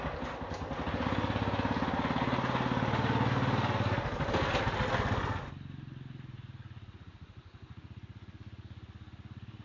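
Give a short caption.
Small motorcycle engine running.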